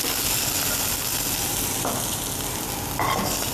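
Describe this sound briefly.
Bacon lardons sizzling in their rendered fat in a wok, a faint steady hiss, with a few light clicks of a metal spoon as pieces are lifted out.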